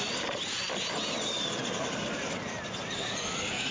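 Radio-controlled monster trucks racing, their motors whining and gliding up and down in pitch as they speed up and slow. A couple of sharp knocks come in the first second.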